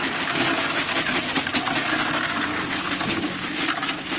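Ice cubes being shaken out of a plastic bag into a plastic bucket: a dense, continuous rattle and crunch of ice with crinkling plastic.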